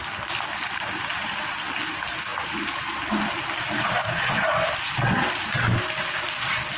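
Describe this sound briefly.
Food sizzling steadily in hot oil in a pan.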